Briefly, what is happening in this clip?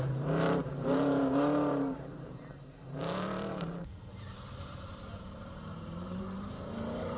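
Autocross car engine pulling hard at high revs.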